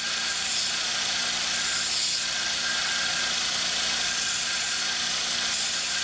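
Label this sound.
belt grinder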